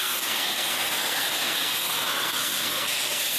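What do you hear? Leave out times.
Oxy-fuel cutting torch hissing steadily as its flame and oxygen jet cut through thick steel plate. The hiss changes in tone and strength several times.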